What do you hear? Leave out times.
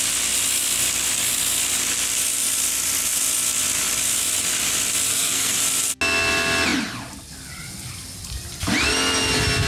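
Bosch AQT 35-12 electric pressure washer running, its motor and pump whining steadily under the hiss of the water jet on concrete.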